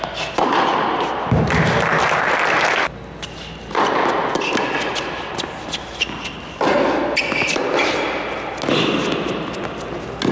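Tennis ball thuds: racket strikes and bounces on an indoor hard court, several sharp knocks scattered through, the loudest about a second in. Between them are stretches of crowd noise in a large hall.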